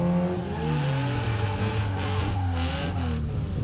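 Drag-race cars at the start line, engines revving hard and then falling in pitch while rear tyres spin and squeal in a burnout, sending up tyre smoke.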